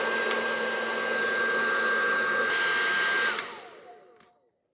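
Hair dryer switched on and blowing steadily with a high motor whine over the rush of air, then switched off about three seconds in, its whine falling away as it winds down.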